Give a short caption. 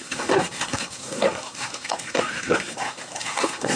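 Dishes being washed by hand: plastic cups and bowls knocking and clattering against each other and the sink, with the rub of a soapy sponge. Later on, the tap runs steadily as the dishes are rinsed.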